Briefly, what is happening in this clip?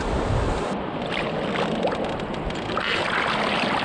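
A canoe being paddled.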